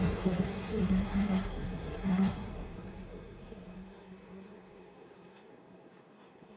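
JNR 189 series electric train in cream-and-red limited-express livery passing through at speed, its wheels and motors running with a low pulsing hum as the last car goes by. The noise then fades steadily as the train pulls away.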